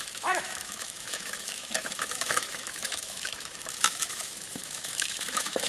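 Plastic wheels of a small child's tricycle rolling over a stony dirt path, giving an irregular crackling and clicking crunch. A child's short voice comes about half a second in.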